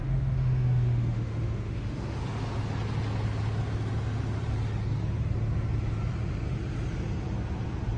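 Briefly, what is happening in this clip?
Car engine running with steady road noise while driving, heard from inside the car.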